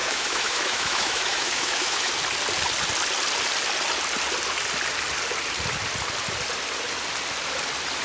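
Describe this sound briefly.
Creek water flowing steadily over rocks, a continuous rushing babble.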